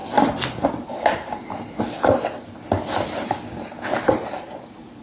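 A cardboard Funko Pop box with a clear plastic window being handled and turned in the hands: faint rustling with a handful of sharp, irregular clicks and taps.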